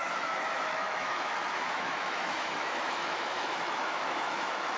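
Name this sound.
freight train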